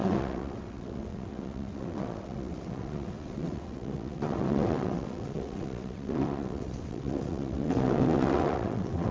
Recycle plastic blue trash bin pulling dragging edlarez vsnr
Recycle plastic big blue trash bin, pulling, dragging, edlarez vsnr
bin, dragging, garbage, pull, push, recycle, recycling, trash-bin, trashcan